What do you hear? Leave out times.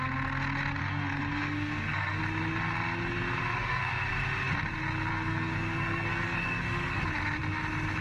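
Open-wheel race car's engine at racing speed, heard from the car's own onboard camera.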